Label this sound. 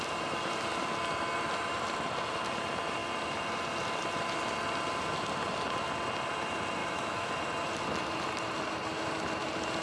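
electric motorbike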